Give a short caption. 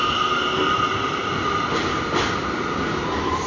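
New-technology NYC subway train pulling away from the platform.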